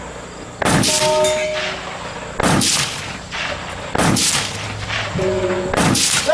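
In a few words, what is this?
rifle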